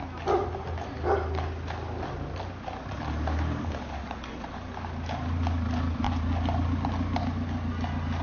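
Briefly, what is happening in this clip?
Hooves of a carriage horse clip-clopping steadily on the paved street.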